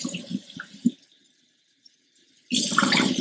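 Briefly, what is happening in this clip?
Tap water running into a narrow-neck glass bottle and splashing out of it into a stainless steel sink as the bottle is rinsed, in three bursts with quiet gaps between.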